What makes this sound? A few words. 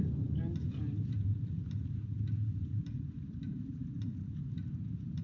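clock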